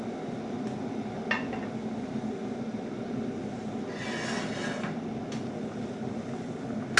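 A glass oven dish set down into a metal roasting tin for a bain-marie, with a short scrape about halfway through and a sharp click near the end, over a steady low rumble.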